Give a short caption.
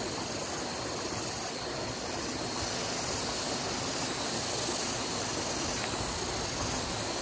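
Steady rush of flowing river water, an even hiss that holds unchanged throughout.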